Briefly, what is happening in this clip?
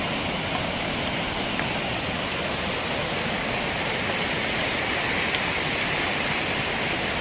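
Steady rush of a mountain stream cascading down a rocky gully.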